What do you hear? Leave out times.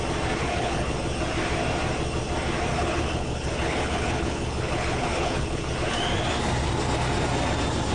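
Washing machine spinning fast.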